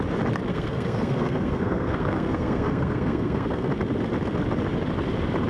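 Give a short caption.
Steady loud wind rushing over the camera microphone during a tandem skydive, with a few brief dips.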